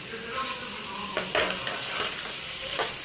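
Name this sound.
frying food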